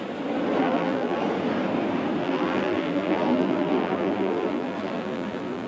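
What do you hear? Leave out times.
Jet engines of a formation of fighter jets flying overhead.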